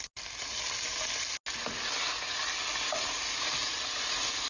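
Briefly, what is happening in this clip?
A few knife chops through an onion on a cutting board.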